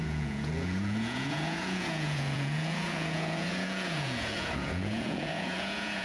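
Nissan Patrol's engine revving hard under load as the 4x4 climbs out of a muddy gully. The revs rise, hold high, drop sharply about four and a half seconds in, then climb again and ease off.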